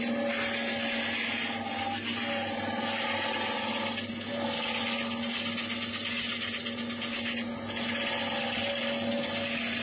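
Wood lathe running with a steady motor hum while a bowl gouge cuts into a large spinning wooden bowl blank. The shavings tearing off the tool make a loud hiss that swells and eases over several passes. It drops away right at the end.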